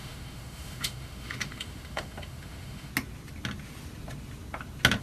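Scattered light plastic clicks and taps from small parts being handled and seated in an open Nerf Longshot blaster shell, the sharpest about four and a half seconds in.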